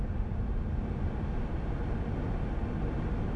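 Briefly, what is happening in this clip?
A car driving steadily on a paved road: constant low tyre rumble and engine noise, with no sudden events.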